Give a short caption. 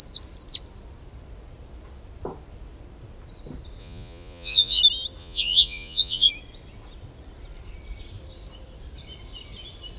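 Songbirds singing.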